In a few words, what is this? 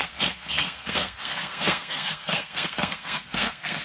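knife cutting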